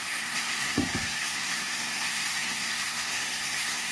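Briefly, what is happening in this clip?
Vertical band saw running steadily while wood slabs and logs are fed through the blade: a constant hiss with a steady high whine.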